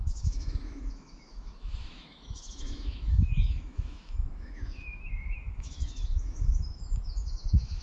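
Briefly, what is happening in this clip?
Several songbirds singing, with many short high chirps and rapid trills overlapping throughout.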